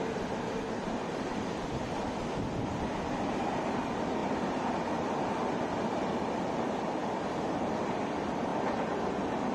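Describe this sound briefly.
Long-distance passenger train's coaches rolling steadily past on the rails, with a continuous rumble of wheels on track mixed with the hiss of heavy rain.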